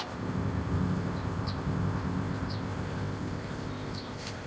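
The tail of a goat's bleat right at the start, then steady outdoor background noise with a low hum and a few faint short chirps.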